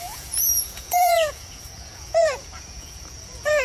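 Macaque giving three short calls about a second apart, each falling in pitch, over a steady high-pitched background tone.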